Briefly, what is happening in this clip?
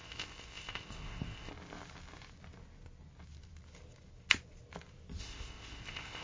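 Semi-dyed gym chalk being squeezed and crumbled by gloved hands: a dry, soft crunching and crumbling.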